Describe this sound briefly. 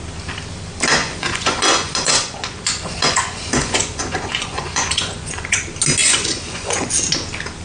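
Metal fork and spoon clinking and scraping against a ceramic plate piled with spaghetti and clams, in irregular short clicks.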